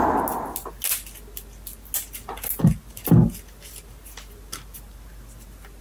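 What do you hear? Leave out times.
Hand pruning shears snipping cramp bark (guelder rose) stems: four sharp snips over a steady background hiss.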